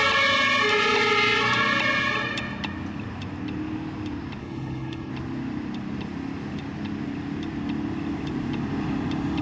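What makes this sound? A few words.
siren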